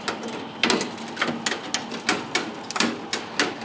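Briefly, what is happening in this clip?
Hail and rain striking a window and its sill.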